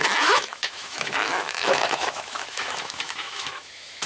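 The zipper of a nylon Condor EMT pouch being drawn open in a few rasping pulls, fading off near the end as the pouch is fully unzipped.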